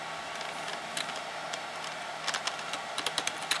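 A few scattered keystrokes on a computer keyboard, most of them in the second half, over a steady background hum.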